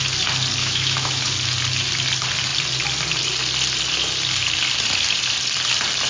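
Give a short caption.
Pork ribs sizzling as they fry in a pan, a steady hiss, with occasional light clicks of chopsticks stirring against the cookware.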